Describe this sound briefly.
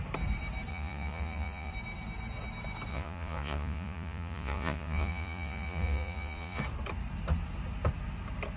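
2005 Ford Explorer engine idling steadily while the automatic transmission is run through its gears, with the reverse parking sensors giving rapid beeping in four short stretches whenever reverse is selected. Short clicks are heard throughout.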